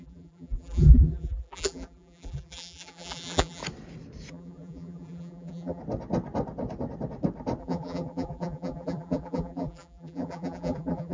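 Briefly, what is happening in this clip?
A coin scratching the coating off paper scratch cards in rapid back-and-forth strokes, in two long runs separated by a pause.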